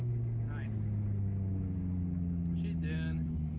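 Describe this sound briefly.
A four-cylinder drift car's engine heard from inside the cabin.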